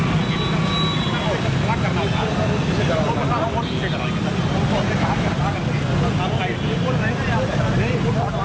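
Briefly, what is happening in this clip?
Busy street ambience: several people talking at once over motor traffic.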